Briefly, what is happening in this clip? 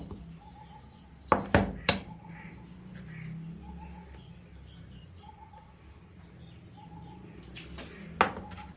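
Wooden blocks knocking against each other and being set down on a tabletop.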